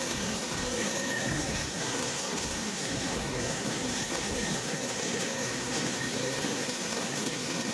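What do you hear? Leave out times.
A machine running steadily: a constant whirring noise with a thin, high, steady whine over it.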